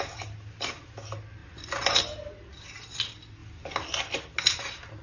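A metal fork stirring flour into a wet dough in a glass bowl, its tines scraping and clicking against the glass in quick, irregular strokes.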